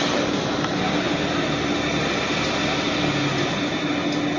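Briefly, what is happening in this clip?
Renfe series 442 electric train standing at the platform.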